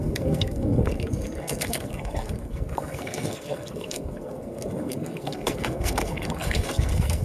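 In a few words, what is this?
boat engine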